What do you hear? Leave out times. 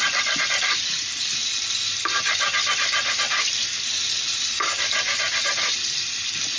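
Stone grinding on stone.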